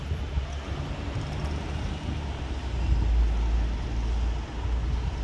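Low rumbling city ambience of traffic, louder about three seconds in.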